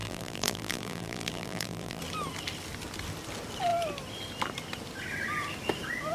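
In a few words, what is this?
monkey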